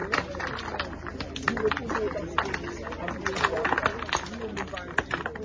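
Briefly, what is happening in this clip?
Several people talking over one another outdoors, with frequent sharp clicks and knocks and a steady low hum underneath; the sound of a stone gabion canal construction site.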